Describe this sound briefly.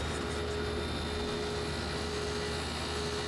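Window-type air conditioner running while it is charged with refrigerant: a steady low compressor and fan hum.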